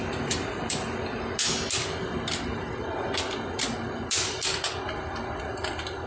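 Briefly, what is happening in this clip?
Hand tool on a long socket extension working the bolts of a Pajero's transfer case from below.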